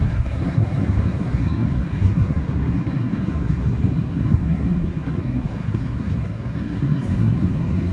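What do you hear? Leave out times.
Pacific National container freight train rolling past at close range, a steady low rumble of wagons on the rails.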